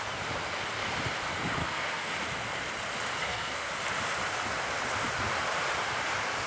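Steady seaside ambience: wind and small waves washing at the shore, an even hiss that doesn't change.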